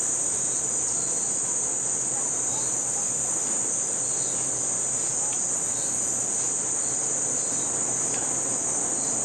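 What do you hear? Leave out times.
A steady, high-pitched drone from a chorus of rainforest insects, unbroken throughout.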